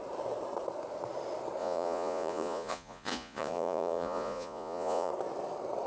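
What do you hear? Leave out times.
Skateboard wheels rolling steadily over smooth concrete, broken by a handful of sharp clacks of the board striking the ground, some in quick pairs.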